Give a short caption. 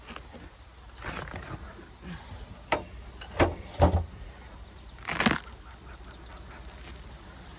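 A few sharp knocks and thumps.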